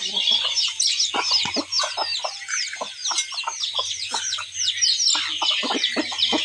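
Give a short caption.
Chickens clucking, with a constant stream of short high peeps from chicks.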